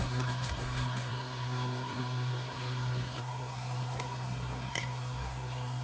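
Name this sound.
fillet knife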